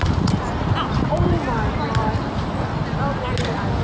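Sharp thuds of a ball being hit or bounced: two in quick succession near the start and a third near the end, with voices in the background.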